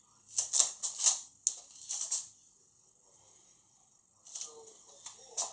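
Paintbrush scrubbing thick paint onto a textured canvas: a quick run of about five short scratchy strokes, then three more a few seconds later.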